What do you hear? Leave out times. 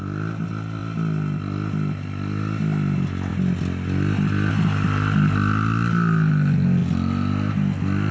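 Small pit bike engine revved up and down over and over.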